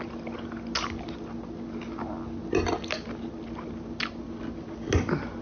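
A person chewing a mouthful of salad with the mouth closed: a handful of short, sharp mouth clicks and crunches spread over several seconds, over a faint steady hum.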